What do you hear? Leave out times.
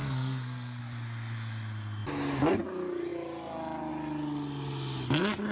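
Cars driving past close by, their engine notes rising and falling in pitch.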